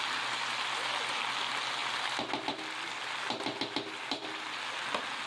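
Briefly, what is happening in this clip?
Cabbage and green beans sizzling as they sauté in a large pan, a steady frying hiss.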